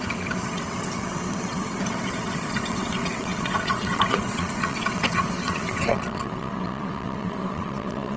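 Water running into a plastic contact lens case as it is filled, stopping about five and a half seconds in, with a few light clicks of the case being handled.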